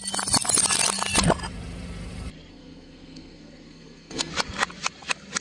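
Car tyre crushing a ceramic plate: a dense burst of cracking and shattering lasting about a second, over a low car engine hum. Later comes a quick run of six sharp pops as water balloons burst under the tyre.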